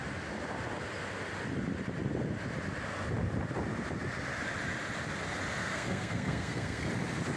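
Ocean surf: small waves breaking and washing through shallow water in a steady rush that swells a little now and then, with wind buffeting the microphone.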